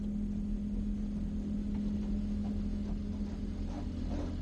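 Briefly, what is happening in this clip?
Steady low rumble of an idling car heard from inside its cabin in an automatic car wash bay.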